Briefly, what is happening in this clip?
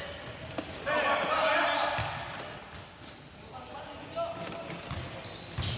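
Futsal players shouting and calling to each other in bursts, with sharp thuds of the ball being kicked and bouncing on the hard court, in a large covered hall.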